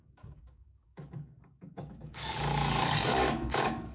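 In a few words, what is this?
power tool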